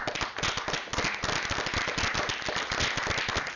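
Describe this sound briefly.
Audience applauding.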